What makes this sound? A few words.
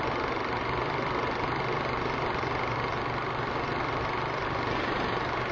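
machine noise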